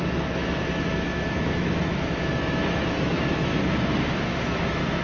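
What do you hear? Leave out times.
Helicopter turbine engine and rotor running steadily: a constant loud drone with a few high, steady whining tones on top.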